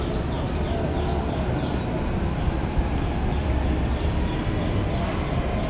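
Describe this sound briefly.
Woodland ambience of wild birds calling in the trees.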